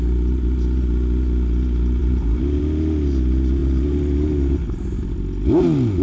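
BMW S1000RR inline-four engine with a full SC-Project exhaust, running at low, steady revs as the bike rolls slowly. About five seconds in the note drops and quietens, and a second later comes a short rev that rises and falls, the loudest moment.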